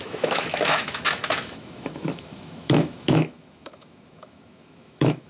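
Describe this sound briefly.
Scattered sharp clicks and knocks from leatherworking hand tools: a rotary leather punch being handled and squeezed on a leather strap, and small metal fittings being handled, over a faint steady hiss.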